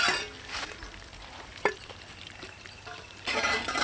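Stainless-steel plate lids clinking against clay pots as they are lifted off, with a couple of separate sharp clinks. Near the end comes denser clattering as a steel spoon digs into the cooked rice in a clay pot.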